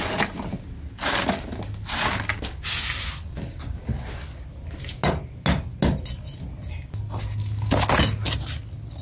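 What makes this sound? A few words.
knife chopping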